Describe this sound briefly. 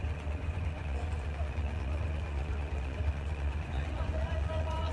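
Decorated heavy truck's diesel engine idling steadily, a deep even hum, with people talking around it.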